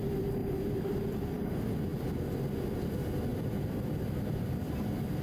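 Boeing 787-8's Rolls-Royce Trent 1000 turbofans in the climb after takeoff, heard from inside the cabin: a loud, steady rumble with a humming tone that fades about half a second in.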